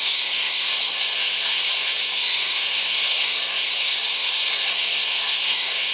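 Steady radio static hiss from a Quansheng UV-K5 handheld receiver tuned to 21.074 MHz on AM, with no station coming through, only band noise.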